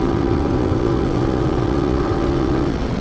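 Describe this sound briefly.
Motorcycle engine running on the road under the rider's throttle. Its pitch climbs steadily, drops back and climbs again several times as the rider accelerates, shifts gears and eases off, with a few stretches held at steady speed.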